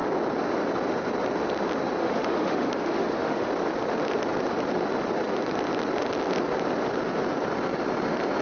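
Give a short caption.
Loud, steady wind rush and buffeting over a motorcycle-mounted camera's microphone at road speed, full of sharp crackles, with the Honda VFR750's engine and tyre noise mostly buried under it.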